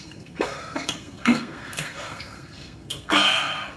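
A person coughing several short times, then a longer, louder cough or harsh breath out near the end, a reaction to the burning heat of very spicy Blazin' hot wings.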